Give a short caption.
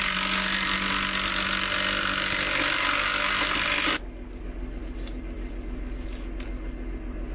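A large tracked tractor's engine running steadily.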